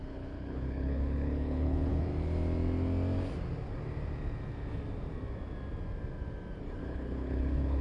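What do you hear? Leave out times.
Honda sport motorcycle's engine running on the move, its pitch rising and falling with the throttle over a steady rush of wind noise.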